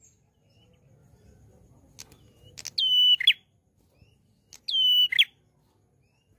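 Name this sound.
tailorbird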